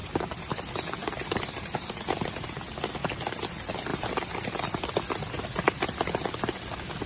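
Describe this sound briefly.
Vegetables frying in butter and soy sauce in a pan over a campfire: a steady sizzle with dense crackling.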